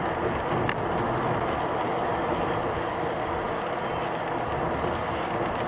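Steady road and engine noise of a moving vehicle, with a brief click about a second in.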